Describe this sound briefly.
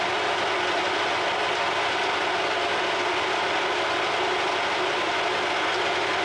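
A few light clicks.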